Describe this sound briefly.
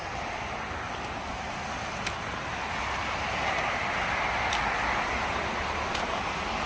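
Steady road traffic noise, a continuous hiss of tyres and engines that swells and eases slightly as vehicles pass.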